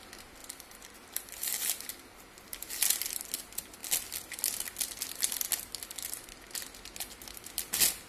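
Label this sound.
plastic packaging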